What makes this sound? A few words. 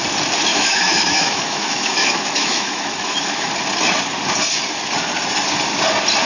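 hydraulic breaker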